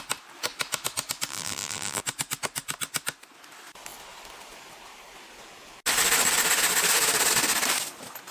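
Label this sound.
clicking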